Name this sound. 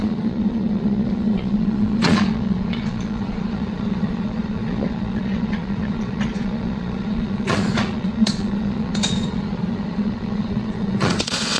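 metal tools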